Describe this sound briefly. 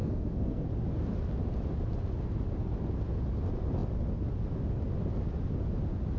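Wind buffeting the microphone of a camera mounted on the roof of a moving van, a steady, loud, low noise mixed with the van's road noise.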